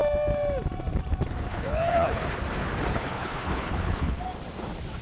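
Wind buffeting the microphone with a constant low rumble. Over it come two pitched calls: a held one about a second long at the start and a shorter rise-and-fall about one and a half seconds in.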